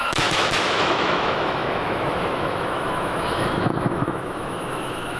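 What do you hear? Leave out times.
Aerial display firework shells bursting overhead.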